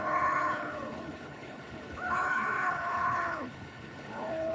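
Cat yowling in long, drawn-out meows: three calls of about a second and a half each, held at a steady pitch with about a second between them. The third starts near the end.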